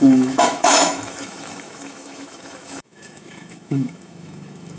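A single sharp clink of steel kitchenware about a second in, with a short ring after it. The rest is low, with a faint steady hum.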